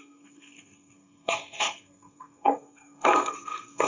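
Homemade lentil-dumpling bori tipped off a steel plate into a kadai: after a quiet start, a scatter of light clinks and taps as the dumplings and plate strike the pan. The clinks grow thicker and louder in the last second.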